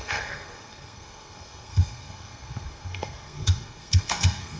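Scattered keystrokes on a computer keyboard: single clicks with pauses between them, then a quicker run of four or five near the end.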